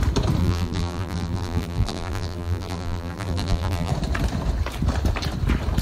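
Footsteps on stone paving, irregular sharp clicks over a low, uneven rumble.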